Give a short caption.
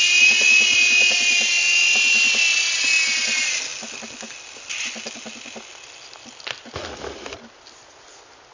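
Phoenix 3-channel mini RC helicopter's small electric motors and rotors whining at a high, slightly wavering pitch.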